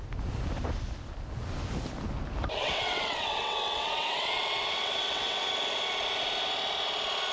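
Wind rushing over the microphone while skiing downhill. Then, about a third of the way in, the steady motor whine of a Zoa PL1 portable rope-tow prototype hauling the skier uphill along its rope: its pitch dips briefly, then holds steady, and it cuts off suddenly near the end.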